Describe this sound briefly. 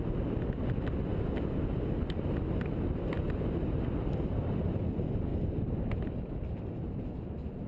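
Wind rushing over the camera microphone, with tyre rumble and rattling from a downhill mountain bike ridden fast on a dirt trail.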